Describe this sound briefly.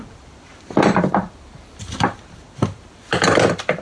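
Metal hand tools and gearbox parts being picked up and put down on a workbench.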